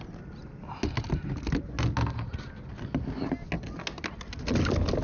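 Irregular knocks, taps and clatter on a plastic kayak's hull and deck as fishing gear is handled, starting about a second in and loudest near the end.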